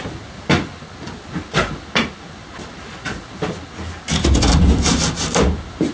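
Wooden knocks and scraping of wood on wood as an OSB wall panel is shifted against the timber framing: a few separate sharp knocks, then a longer scrape about four seconds in and another knock just after it.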